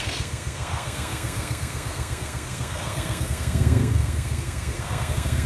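Motorcycle and truck engines idling in street traffic, a steady rapid low throb that swells louder about four seconds in as an engine is revved.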